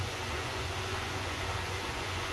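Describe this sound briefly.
Finolex wall fan running steadily: a constant rush of air over a low motor hum, with no change in speed.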